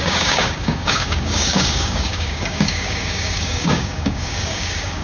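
Plastic body of an HP Color LaserJet Pro M181fw printer being handled and turned around on a bench: scraping and several light knocks, with one sharp knock about four seconds in.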